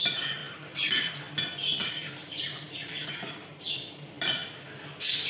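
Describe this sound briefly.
A pet bird chirping and squawking over and over, with a spoon and fork clinking and scraping against ceramic bowls.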